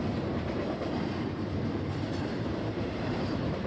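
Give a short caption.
Double-stack intermodal freight train's container well cars rolling past, a steady loud rumble of steel wheels on rail with occasional clacks over the rail joints.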